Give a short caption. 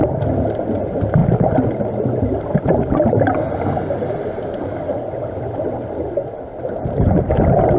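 Scuba diver breathing through a regulator underwater.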